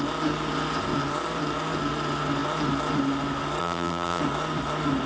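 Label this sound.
blender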